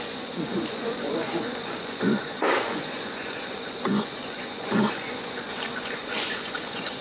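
Forest insects droning steadily in two high, even tones. A few short soft sounds come through, and one sharp click about two seconds in is the loudest thing.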